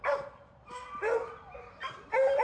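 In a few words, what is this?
dog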